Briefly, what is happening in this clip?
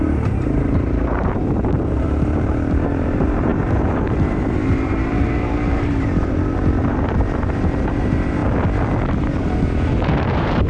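Honda CT125 Hunter Cub's single-cylinder engine breathing through an aftermarket Yoshimura Cyclone exhaust, heard from the rider's seat. The engine note climbs in pitch as the bike accelerates.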